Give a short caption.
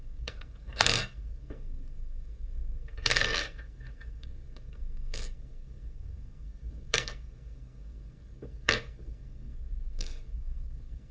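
Small metal lighter parts (screws, springs, a flint tube, caps) set down one by one on a wooden tabletop, partly with tweezers.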